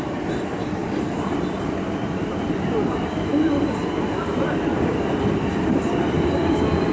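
Alstom Metropolis subway train approaching through the tunnel into the station: a steady rumble of wheels on rails that grows louder as it nears. A thin high whine joins about five seconds in.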